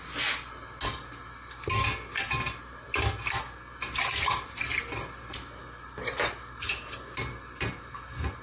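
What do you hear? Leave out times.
Raw beef pieces being tipped from a bowl into a stainless steel pot and pushed off by hand. Irregular clinks and knocks of the bowl against the pot.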